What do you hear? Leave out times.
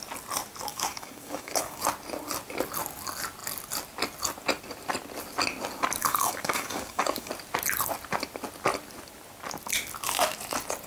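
Crisp crunching bites and chewing of battered deep-fried squid rings.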